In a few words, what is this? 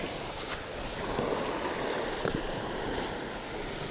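waves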